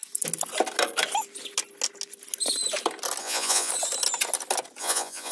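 Close handling noise of hands working on engine-bay wiring: a busy run of small clicks, scratches and rattles of wires and metal parts, with one sharp click a little over half a second in.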